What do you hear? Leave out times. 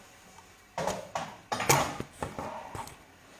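Scattered knocks and rustles of a handheld phone being carried and handled.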